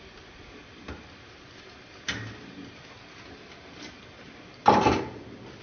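Coffee cups and a stainless steel milk pitcher handled at the espresso machine: a few light clinks and taps, then a louder clatter about five seconds in.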